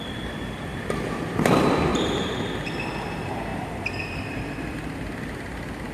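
Badminton rally: a racket hits the shuttlecock with a light click about half a second in, then a louder smack that echoes through the hall. Sports shoes squeak briefly on the court floor several times after it.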